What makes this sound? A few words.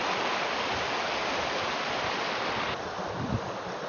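stream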